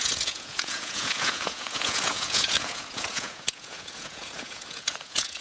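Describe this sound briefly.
Dry grass and roots rustling and crackling as a soil-caked metal bar is worked loose from the turf by hand, with many sharp clicks and snaps.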